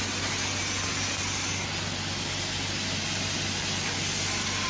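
Steady factory machinery noise: an even hiss with a constant low hum underneath, and no separate welding clicks or strikes.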